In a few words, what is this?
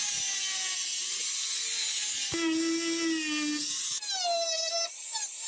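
rotary tool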